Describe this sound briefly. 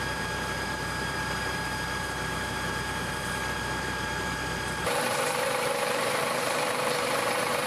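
Fire engine's engine and pump running steadily, a constant drone with a steady whine.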